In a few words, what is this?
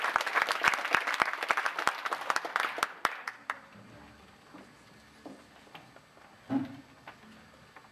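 applause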